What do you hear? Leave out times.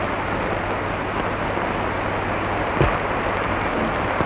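Steady hiss of an early sound-film soundtrack, with a handful of scattered sharp knocks and thumps from a scuffle.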